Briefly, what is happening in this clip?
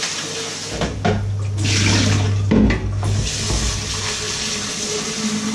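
Kitchen handling noises, rustling and clatter, with a short beep.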